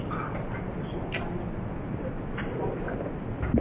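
Steady room tone of a council chamber picked up through the meeting's microphones, with a few faint, irregular clicks and taps and a soft knock just before the end.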